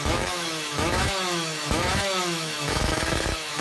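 Yamaha F1ZR two-stroke engine through an aftermarket AHM Malaysia racing exhaust, blipped in short revs about once a second and dropping back to idle between them. About three seconds in, one rev is rougher and choppier.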